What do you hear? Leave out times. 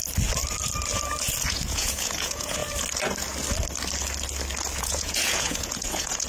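A flock of Naimi sheep walking on dry dirt.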